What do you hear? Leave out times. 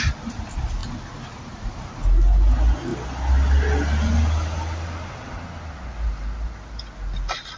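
Small hand file scraping at a thin metal bracket.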